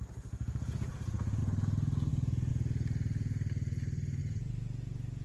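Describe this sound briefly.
Motorbike engine running under way, a steady low drone.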